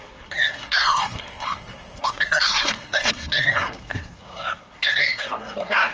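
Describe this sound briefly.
White Hungarian Puli puppies yapping and barking in many short, high-pitched calls.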